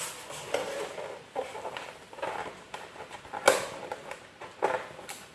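Handling noise from a clear plastic scooter windscreen as rubber protective washers are fitted at its mounting holes: scattered light clicks and knocks, the loudest about three and a half seconds in.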